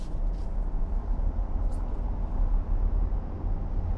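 Outdoor street background noise: a steady low rumble, with a few faint brief clicks.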